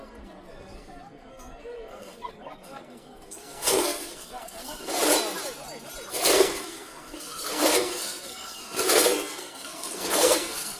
M.Lampis Mamoiada: Mamuthones Parade